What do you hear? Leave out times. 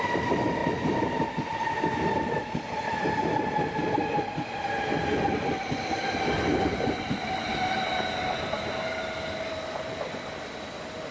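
Class 745 Stadler FLIRT electric multiple unit slowing as it comes into the station.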